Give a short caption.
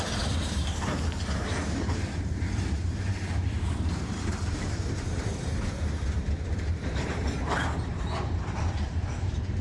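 Freight cars rolling past at close range: a steady, heavy low rumble of steel wheels on the rails.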